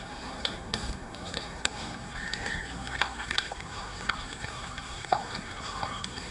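A plastic spoon stirring thick yogurt marinade in a glass bowl: wet scraping with irregular clicks and taps of the spoon against the glass.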